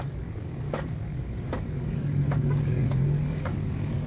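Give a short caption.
Cleaver chopping into the husk of a young green coconut.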